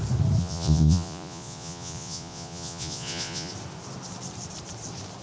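Muffled low bumps, loudest about a second in, followed by light rustling and small clicks.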